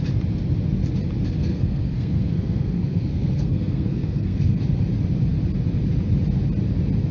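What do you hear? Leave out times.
Jet airliner cabin noise on final approach with flaps extended: a steady low rumble of the engines and the rushing air.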